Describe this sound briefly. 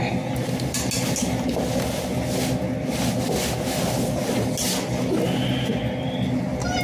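Hands twisting and bending a boiled corn cob to snap it in two, giving scattered small cracks and creaks of the cob and kernels.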